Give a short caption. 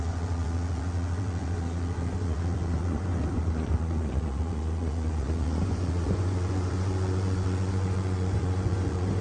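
Airboat engine and air propeller running steadily under way: a loud, deep drone.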